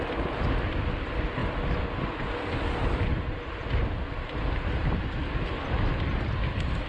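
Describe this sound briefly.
Wind buffeting the microphone of a camera on a mountain bike moving at speed, over a continuous uneven rumble of the bike rolling along the trail, with a few light rattles.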